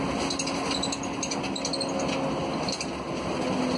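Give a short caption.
The Mercedes-Benz OM457LA inline-six turbodiesel of an articulated Mercedes-Benz O500 UA city bus, heard from inside the passenger cabin as the bus drives.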